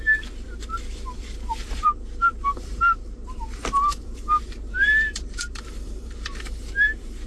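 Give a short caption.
A man whistling a tune in short, gliding notes.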